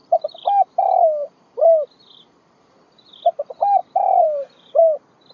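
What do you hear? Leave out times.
Common wood pigeon cooing.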